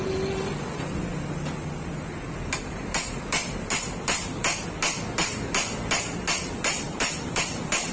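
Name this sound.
hammer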